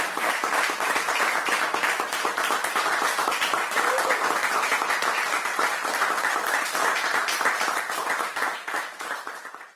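Audience applauding: many hands clapping in a dense, even patter that thins out near the end.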